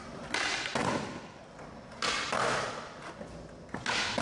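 Skateboard popping and landing on a flat concrete floor: three pairs of sharp cracks, the tail snapping down and then the wheels slapping back onto the ground, each followed by the noise of the board rolling away.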